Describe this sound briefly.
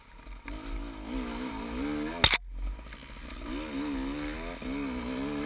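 Dirt bike engine revving up and falling back again and again, with short gaps where the throttle is shut, over constant wind rumble on the microphone.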